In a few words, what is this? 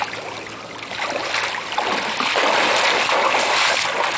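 swimmer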